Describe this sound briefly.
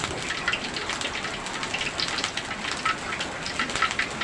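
Heavy rain falling steadily, a dense patter of drops.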